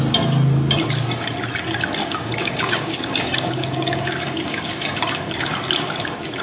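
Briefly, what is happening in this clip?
Wire whisk stirring liquid in a saucepan.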